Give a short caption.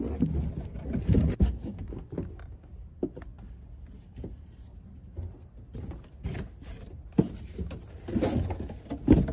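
Cardboard boxes being shifted and handled by hand: irregular scrapes, rustles and knocks in uneven bursts.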